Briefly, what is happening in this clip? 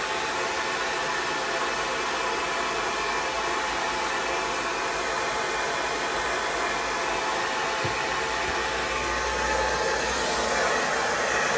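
Hair dryer blowing wet acrylic pour paint across a canvas.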